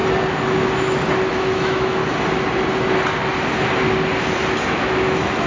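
Running assembly-line machinery in a truck body shop: a loud steady noise with a constant hum, and a few short high hisses and ticks in the second half.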